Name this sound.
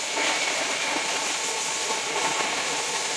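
pressure washer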